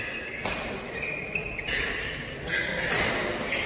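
Badminton play: shoes squeaking on the court mat, with a few sharp racket hits on the shuttlecock, the last ones near the end.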